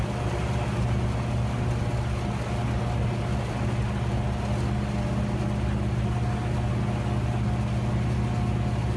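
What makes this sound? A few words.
airboat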